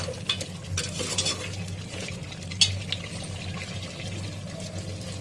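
Perforated metal skimmer stirring chicken frying in masala in an aluminium pot: scrapes and clinks against the pot, mostly in the first three seconds with the sharpest clink near three seconds in, over a steady sizzle. The masala is being fried down until the oil separates at the sides. A steady low hum runs underneath.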